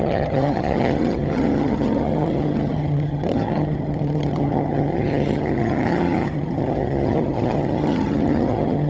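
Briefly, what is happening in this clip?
Motocross bike engine recorded up close on the bike, revving up and dropping off over and over as the rider accelerates and shifts through the gears.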